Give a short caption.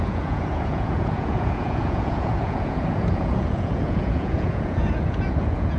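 Road traffic at a junction: car, van and bus engines running, with a steady low rumble.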